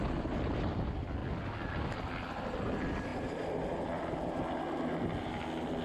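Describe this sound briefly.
Helicopter flying low overhead: a steady rotor and turbine sound that comes in suddenly.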